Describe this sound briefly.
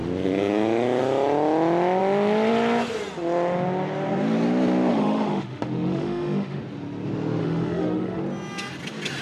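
Turbocharged flat-four boxer engine of a 1990 Subaru Legacy RS Group A rally car under hard acceleration. Its pitch climbs through the revs and drops sharply at each gear change, several times over.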